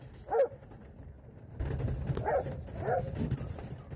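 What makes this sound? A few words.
dog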